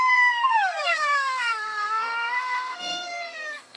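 White rhinoceros giving a long, high-pitched whine whose pitch slides up and down. It breaks off a little over three and a half seconds in.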